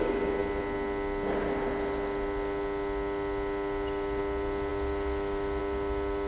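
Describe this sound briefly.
Steady electrical hum, a cluster of held tones that does not change, with a low rumble underneath.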